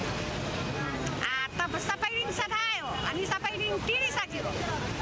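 A woman talking in Nepali, with a steady low rumble of street noise behind her voice.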